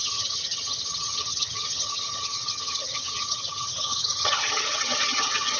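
Chopped onions and ginger-garlic paste frying in a pan of hot oil: a steady sizzling hiss with fine crackle, growing a little fuller about four and a half seconds in.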